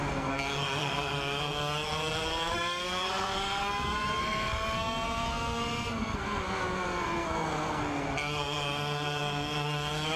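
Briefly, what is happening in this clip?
IAME Leopard 125cc two-stroke kart engine at racing speed, heard on board.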